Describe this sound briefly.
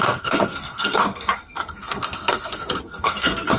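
Irregular small clicks, taps and scrapes of a screwdriver and hands on circuit boards and a plastic casing.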